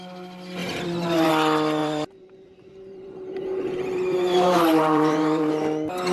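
Audi RS Q e-tron E2 rally car passing at speed on gravel, twice: a steady humming drive tone that drops in pitch as the car goes by, over a rush of tyre and gravel noise.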